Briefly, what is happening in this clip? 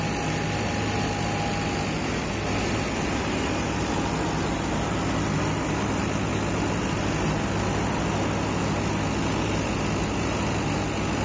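Mahindra Novo diesel tractor engine running steadily under load while it drives a reaper attachment through a standing dry crop. The engine and reaper mechanism make one continuous, unchanging mechanical din.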